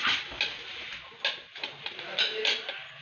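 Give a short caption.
A metal screwdriver clicking and scraping against a shower valve's cover plate as the plate is worked on, with several sharp clicks at irregular intervals among softer scraping.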